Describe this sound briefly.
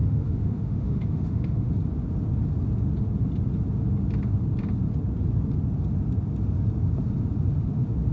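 Steady low rumble of an Airbus A340's four jet engines at takeoff and climb power, heard from inside the cabin as the airliner lifts off and climbs away.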